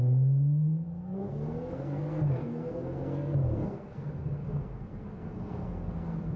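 BMW 435's turbocharged straight-six through a newly fitted aftermarket exhaust that still has its muffler, heard from inside the cabin. The engine note climbs under acceleration with a brief dip partway, falls away about four seconds in, holds a steady cruising note, then starts rising again near the end.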